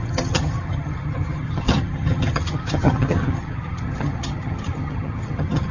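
Metal clinks and light taps from a Coleman gas lantern's wire bail handle, hood and globe being handled and fitted together, a few separate clicks spread over several seconds. A low steady rumble runs underneath.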